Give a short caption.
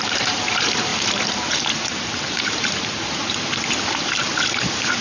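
Splashing and sloshing in shallow muddy water, with many short, irregular splashes and drips.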